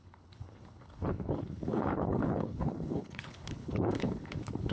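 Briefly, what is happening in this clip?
Hyper Wave 26 mountain bike rolling over rough concrete, its parts rattling.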